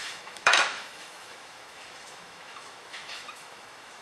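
Whiteboard eraser rubbing across the board, then a single sharp clack about two-thirds of a second in, the loudest sound here. Faint marker strokes on the whiteboard follow later.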